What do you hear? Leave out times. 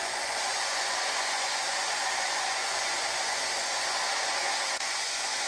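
Okuma GENOS M560-V vertical machining centre hard-milling S7 tool steel at 56 Rc with an end mill: a steady rush of air blowing at the cutter over the spindle's running tone, swelling and easing gently as the tool works across the floor.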